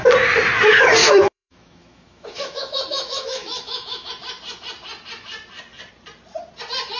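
Laughter: loud laughing that cuts off abruptly about a second in, then after a second of silence a long, rhythmic run of hard laughter.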